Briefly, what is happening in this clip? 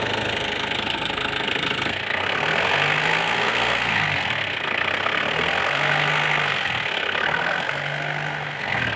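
Mahindra Bolero pickup's diesel engine running steadily at idle.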